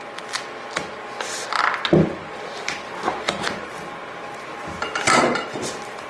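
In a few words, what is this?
duct tape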